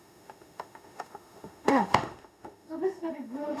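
A Kid Cuisine plastic frozen-dinner tray with its film cover being handled right against the microphone: light clicks and crinkles, then two loud knocks a little under two seconds in. A voice starts near the end.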